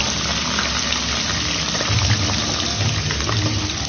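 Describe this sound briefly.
Hot oil sizzling as handfuls of raw potato strips are dropped into it for frying chips.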